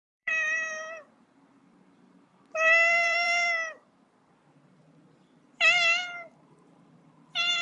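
Domestic cat meowing four times, each call lasting roughly a second, the second the longest and the third with a wavering pitch.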